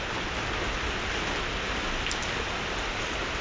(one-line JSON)
{"title": "berlin, sanderstraße: unter balkon - the city, the country & me: under balcony", "date": "2012-06-05 02:30:00", "description": "the city, the country & me: july 17, 2012\n99 facets of rain", "latitude": "52.49", "longitude": "13.43", "altitude": "47", "timezone": "Europe/Berlin"}